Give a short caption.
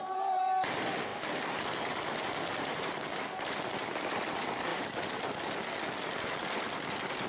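Many automatic rifles fired into the air in celebration.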